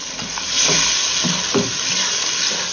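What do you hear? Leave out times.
Chicken in yogurt masala sizzling and frying in a non-stick pan.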